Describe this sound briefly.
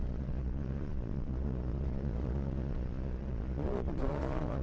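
Wind buffeting the microphone over a motorcycle running at road speed, a loud, steady low rumble.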